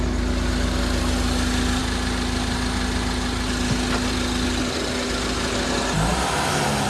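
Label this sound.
car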